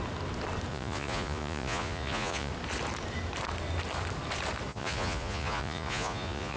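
Footsteps crunching through dry fallen leaves, about two steps a second, as someone walks across a yard.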